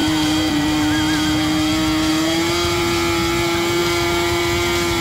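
Small combustion engine of a radio-controlled model plane running steadily while the plane is held on the ground, its pitch rising a little about halfway through.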